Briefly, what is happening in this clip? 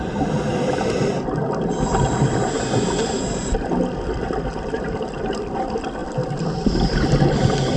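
Scuba diver breathing through a regulator underwater.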